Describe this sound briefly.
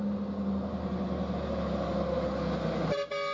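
Heavy diesel trucks driving past on a highway, engine drone and tyre noise, among them a FAW JH6 tractor unit hauling a Hitachi excavator on a lowbed trailer; a vehicle horn sounds.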